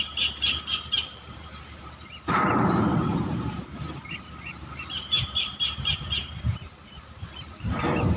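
A bird calls three times, each a short run of quick chirping notes. A sudden loud rush of noise about two and a half seconds in fades away over a second or so, and a second noisy stretch with a few knocks follows near the end.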